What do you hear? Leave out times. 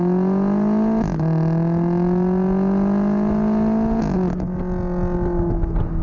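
Tuned BMW X6M twin-turbo V8 through an Eisenmann exhaust with Dinan mufflers, accelerating hard up to and past the listener.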